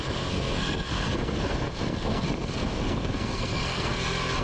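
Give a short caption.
A vehicle running steadily on the move, with wind buffeting the microphone.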